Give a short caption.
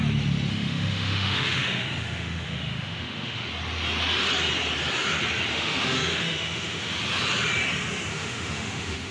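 Road traffic on a town street: cars and motorcycles passing one after another, each pass-by rising and fading over a steady rumble of engines.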